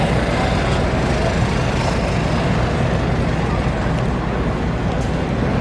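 Steady outdoor ambience at a crowded airfield: a constant low rumble with the murmur of distant voices.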